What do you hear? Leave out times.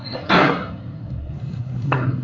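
Cleaver chopping garlic and ginger on a plastic cutting board.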